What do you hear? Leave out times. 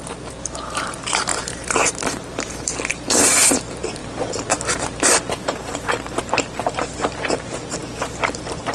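Close-miked biting and chewing of a crispy seasoned fried chicken drumstick: many sharp crunches of the coating.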